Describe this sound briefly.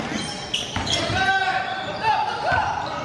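Basketball game in a gymnasium: indistinct voices of players and spectators echo through the large hall over a basketball bouncing on the hardwood court.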